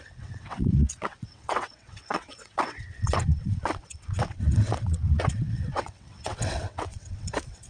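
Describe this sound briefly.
Footsteps crunching on a dry dirt and gravel trail at a steady walking pace, with patches of low rumble that come and go.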